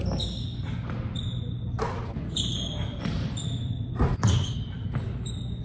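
A basketball bouncing on a hardwood gym floor and striking the rim, with basketball sneakers squeaking in short chirps as players cut and stop. The hall echoes, and the loudest thump comes about four and a half seconds in.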